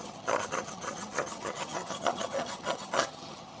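Fingernail scratching back and forth across a wooden offcut coated in a thick layer of black oil-based paint, a quick series of short scratchy strokes, a few a second. The thick paint coat scores under the nail.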